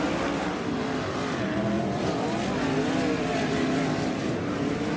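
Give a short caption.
A pack of 360 sprint cars racing on a dirt oval. Their 360-cubic-inch V8 engines overlap, each rising and falling in pitch as the cars circle the track.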